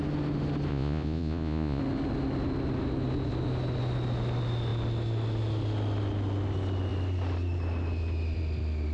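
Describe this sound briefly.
Sport motorcycle engine heard from the rider's seat over wind and road rush. It holds a steady note at cruising speed.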